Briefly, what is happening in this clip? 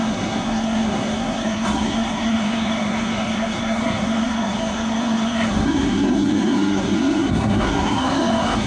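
Schön 6000 hydraulic beam cutting press running: a steady hum from its pump motor. Several times a higher note joins the hum with sharp knocks as the cutting beam is worked.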